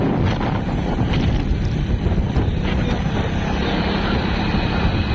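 Steady wind rushing over the microphone, with the low rumble of a vehicle moving along a paved road.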